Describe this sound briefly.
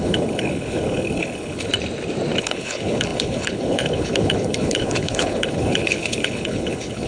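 Mountain bike riding down a dirt singletrack: tyres rumbling over the trail, with a steady freehub ticking and frequent sharp clicks and rattles from the chain and frame over bumps.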